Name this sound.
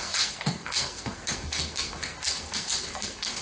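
parrot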